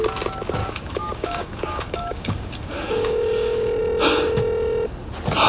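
Touch-tone telephone: a brief dial tone, then a quick run of keypad beeps as a number is dialled. Then the line's ringback tone rings once for about two seconds. Short rustles of movement come in the middle and near the end.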